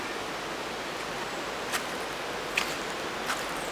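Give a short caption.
River water running over rocks, a steady rush.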